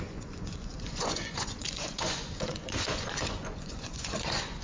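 Cutting pliers biting and prying at a copper radiator coil: irregular sharp metallic clicks and snaps, loudest about four and a half seconds in, as the copper pieces are cut and worked loose from the surrounding metal.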